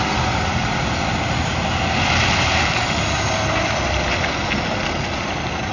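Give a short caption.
2000 International F4900 dump truck's DT530 inline-six turbo diesel running and moving off.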